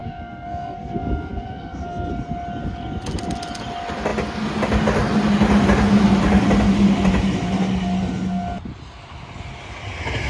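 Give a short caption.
Trains passing on the line.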